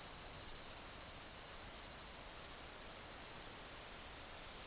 Le Parc du Confluent, Rte de Lacroix - Falgarde, 31120 Portet-sur-Garonne, France - Le Parc du Confluen
cicada, walker, wind in the trees
Captation : ZOOM H6